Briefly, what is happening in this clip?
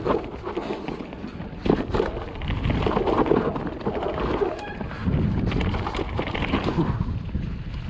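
Mountain bike ridden fast downhill over rough, snowy ground: tyres rolling and skidding on dirt and snow, with frequent clattering knocks from the bike as it hits bumps.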